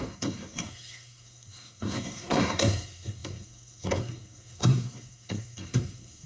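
Metal router-sled rail being fitted and slid into the metal track on an epoxy form: a scatter of clunks and clicks with some scraping between them, the loudest knock about two and a half seconds in.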